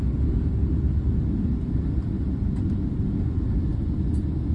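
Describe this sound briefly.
Airliner cabin noise on the ground roll: a loud, steady low rumble of the jet engines and wheels on the runway, easing off gradually as the plane slows and turns onto the taxiway.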